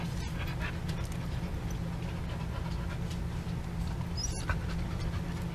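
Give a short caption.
A husky panting steadily, with rustling of blankets as she moves around.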